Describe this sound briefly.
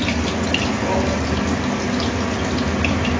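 Prawn kofta balls deep-frying in hot oil in a kadai.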